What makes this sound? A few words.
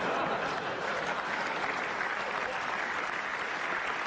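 audience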